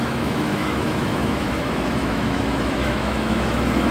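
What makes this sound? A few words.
background noise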